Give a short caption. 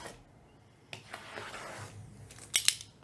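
Shrink-wrapped cardboard trading-card boxes scraping and rustling against each other as one is pulled from a stack.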